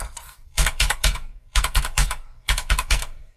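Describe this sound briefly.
Risophy PC395 full-size mechanical keyboard with linear Outemu Red switches and OEM-profile ABS keycaps, typed on quickly and continuously.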